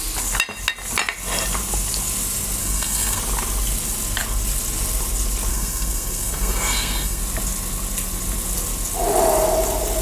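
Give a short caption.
Strips of meat sizzling steadily on a round grill pan over a portable gas stove.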